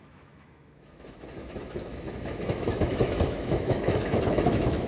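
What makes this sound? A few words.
steam train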